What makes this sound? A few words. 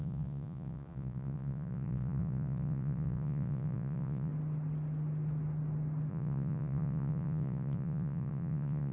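hum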